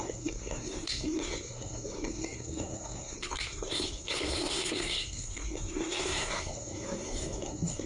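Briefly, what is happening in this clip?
Close chewing and mouth sounds of a person eating rice and pork fat by hand: scattered wet clicks and smacks.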